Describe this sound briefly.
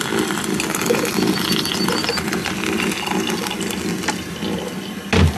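Hot water poured from a kettle onto ground coffee in a paper pour-over filter, over a steady low hum.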